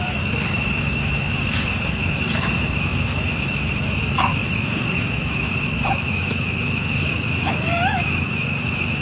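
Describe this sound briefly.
Steady, high-pitched drone of an insect chorus.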